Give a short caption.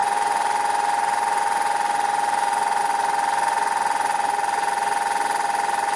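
Belt-driven Harbor Freight air compressor pump, freshly mounted on a quarter-inch steel plate, running steadily under power with a constant whine.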